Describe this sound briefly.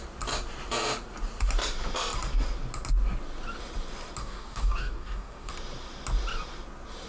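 Irregular clicking of a computer mouse and keyboard keys: scattered single clicks.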